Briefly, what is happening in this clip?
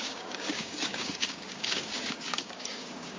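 Loose brick pillar being rocked by hand: bricks grind against each other and the old mortar crunches and crackles as the pillar shifts.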